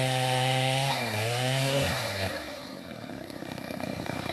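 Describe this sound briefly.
Stihl 070 chainsaw's large two-stroke engine at full throttle, rip-cutting lengthwise along a pine log, its pitch dipping briefly now and then under load.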